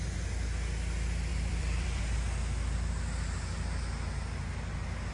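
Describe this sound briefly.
Pressure washer running steadily: a constant engine drone with the hiss of high-pressure water spraying from the wands.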